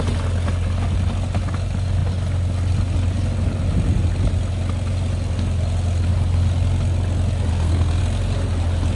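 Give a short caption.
1953 Farmall tractor engine running steadily as the tractor passes close by, pulling a rear grading blade along the driveway.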